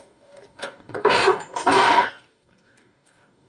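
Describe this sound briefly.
Metal spanners clinking and scraping against the rocker-arm adjusting nuts of a small Honda GX engine while the valve clearance is being set, in several short bursts of clatter with quiet gaps between.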